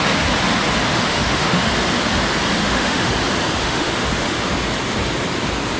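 Flood-swollen stream rushing fast and turbulent: a loud, steady wash of churning floodwater, slightly duller just before the end.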